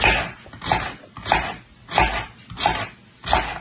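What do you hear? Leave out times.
Kitchen knife slicing zucchini into rounds on a wooden cutting board.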